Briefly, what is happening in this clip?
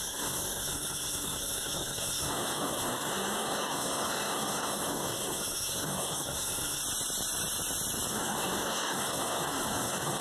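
Plasma arc of an ESAB Crossbow HD CNC cutting table's torch cutting through steel plate: a loud, steady hiss with a high whine.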